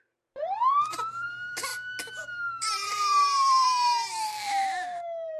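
A man imitating a siren and a baby crying at the same time with his voice. One long tone rises quickly, then slowly falls for several seconds, and a wavering, crying wail joins it from about two and a half seconds in.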